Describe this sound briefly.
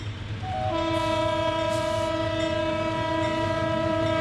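Horn of LS&I GE U30C diesel locomotives sounding three blasts as a grade-crossing warning.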